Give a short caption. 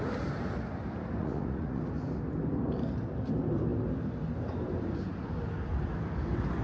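Steady road traffic on a city street, cars passing.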